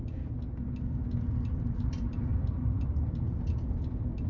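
Car turn-signal indicator ticking steadily, about three clicks a second, for a left turn, over the low hum of the engine and road noise inside the cabin.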